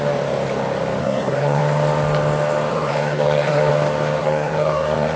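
Small outboard motor on a canoe running steadily, its revs picking up a little about one and a half seconds in and then holding.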